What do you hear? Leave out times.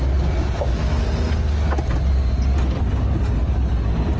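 The 1992 Mitsubishi Mighty Mits kei truck's small three-cylinder engine running as the truck drives, a steady low rumble.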